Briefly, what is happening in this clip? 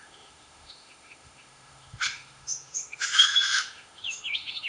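Wild birds calling in eucalyptus bushland.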